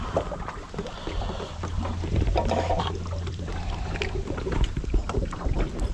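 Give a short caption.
Wind buffeting the microphone on an open boat, a low steady rumble, with scattered light clicks and rustles of hands handling fishing line and bait.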